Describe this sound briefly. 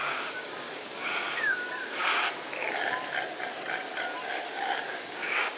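Impala ram calling.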